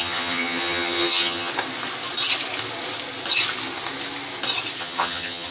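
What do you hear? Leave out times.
Puri shells deep-frying in hot oil in a steel kadhai, sizzling steadily, with frequent sharp clicks and scrapes of a metal spoon stirring and pressing them against the pan.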